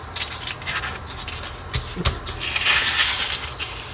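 Glossy magazine pages being handled and turned: a few light taps and rustles, then a longer paper swish about two and a half seconds in.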